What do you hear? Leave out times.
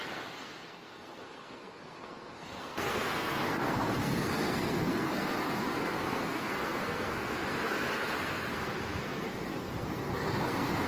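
Small Black Sea waves breaking and washing up a sandy beach.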